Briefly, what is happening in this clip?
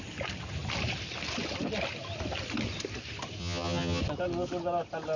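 A wet fishing net being hauled by hand into wooden boats, with sharp knocks of the net and hands against the boat planks and water splashing, while men's voices talk over it.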